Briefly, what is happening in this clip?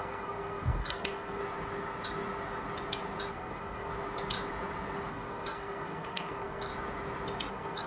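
Computer mouse button clicking.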